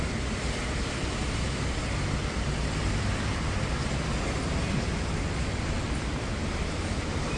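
Steady hiss of a rain-wet city street: light rain falling and traffic on the wet road, with no single sound standing out.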